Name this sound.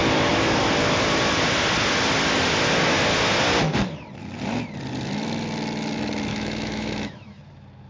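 pulling tractor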